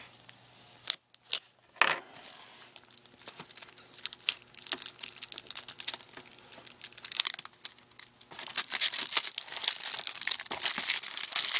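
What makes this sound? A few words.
shrink wrap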